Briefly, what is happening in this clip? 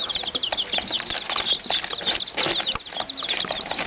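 A crowd of young chicks peeping nonstop.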